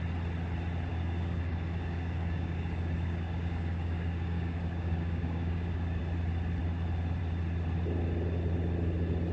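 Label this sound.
turboprop airliner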